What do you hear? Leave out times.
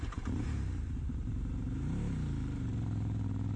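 Ducati motorcycle engine running while riding.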